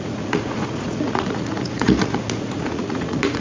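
Plastic pieces of a six-layer Royal Pyraminx puzzle clicking as its layers are twisted by hand: four scattered clicks, the loudest near the end.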